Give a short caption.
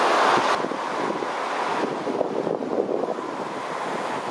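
Ocean surf washing over and breaking against a rocky reef, with wind on the microphone.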